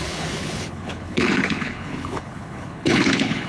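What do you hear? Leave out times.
Five sharp bangs of riot-control weapons being fired, each with a short echo.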